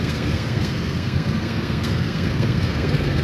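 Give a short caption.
Steady cabin noise of a vehicle driving at highway speed: a low rumble with tyre and road hiss, unbroken throughout.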